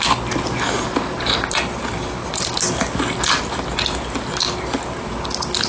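Close-miked chewing and wet mouth sounds of stir-fried noodles being eaten, with scattered short sharp clicks and smacks.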